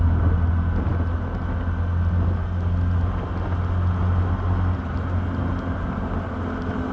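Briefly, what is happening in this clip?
A moving road vehicle's engine and tyre noise: a steady low engine drone under a constant rush of road noise.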